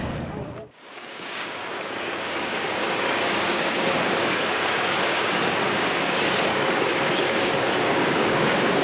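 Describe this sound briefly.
Sea water rushing and splashing with wind buffeting the microphone, from a boat in choppy open sea as a pod of dolphins breaks the surface alongside.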